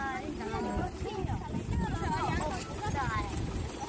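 People talking, the voices fairly quiet, over low irregular knocks and rumble.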